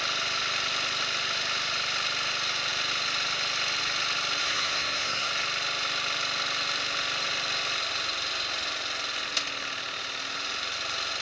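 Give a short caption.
Buell motorcycle engine running steadily while riding.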